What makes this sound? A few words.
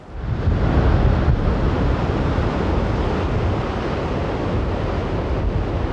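waterfall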